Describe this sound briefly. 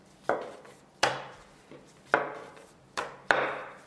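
Wooden rolling pin rolling out dough on a wooden board: a sharp knock as the pin comes down.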